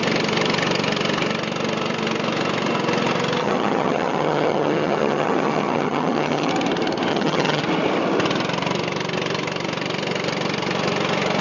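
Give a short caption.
Go-kart engine running hard at close range, its pitch rising and falling as the kart speeds up and slows through the corners.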